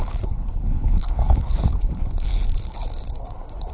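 Fishing reel being cranked to bring in a hooked striped bass, its gears running with quick light clicks that come thicker near the end, over a low rumble of wind on the microphone.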